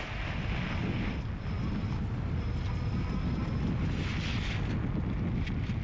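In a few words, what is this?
wind noise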